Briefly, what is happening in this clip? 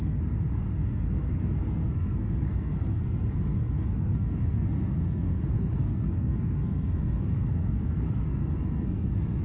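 Steady cabin rumble of a Boeing 737-900ER on final approach with its flaps extended, heard inside the cabin by a window seat: the CFM56-7B turbofan engines and the airflow over the fuselage and wing, with faint steady whining tones above the low roar.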